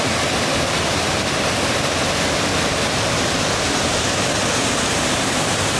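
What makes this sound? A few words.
waterfall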